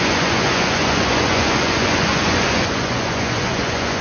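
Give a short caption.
Waterfall pouring into a rock pool: a steady rush of falling water.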